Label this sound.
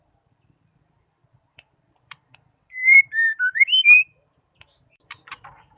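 shama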